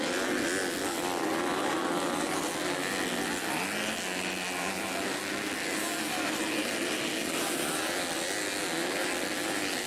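Several stock underbone race motorcycles on a dirt track, their engines revving hard together. The overlapping engine notes rise and fall.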